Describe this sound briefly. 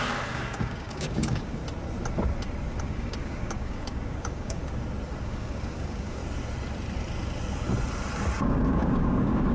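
Car cabin noise from a vehicle: steady engine and road noise.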